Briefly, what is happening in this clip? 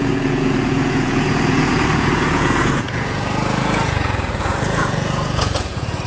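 A motor vehicle's engine, most like a motorbike, passing by.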